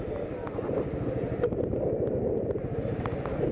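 Motorcycle engine running at road speed, with wind buffeting the microphone in a steady, low rushing noise.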